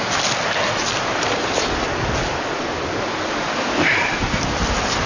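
Steady rush of the creek's waterfall, with footsteps crunching through dry leaf litter several times in the first half.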